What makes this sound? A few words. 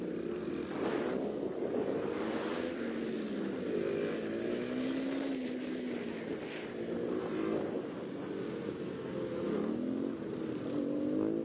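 motorcycle engine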